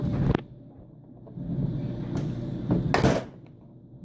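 Hard plastic drill bit case being handled on a hard surface: a low shuffling rub, then one sharp plastic clack about three seconds in.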